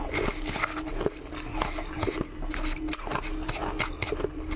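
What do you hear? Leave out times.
Crunching and chewing of frozen shaved ice, with irregular crackling clicks as loose ice is handled in a steel bowl. A steady low hum runs underneath.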